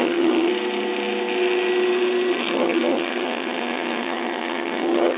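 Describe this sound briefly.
RepRap Huxley 3D printer running a print.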